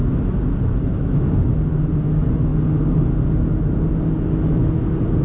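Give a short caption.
2024 Audi A3 Sportback's 1.5 TFSI turbocharged four-cylinder petrol engine humming steadily under steady tyre and road noise at motorway speed.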